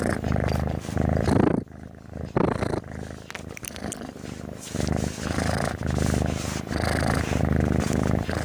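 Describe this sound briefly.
Tabby kitten purring loudly, a noisy, rough purr that swells and fades with each breath, like snoring.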